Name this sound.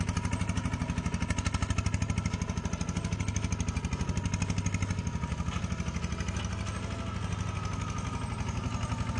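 walking tractor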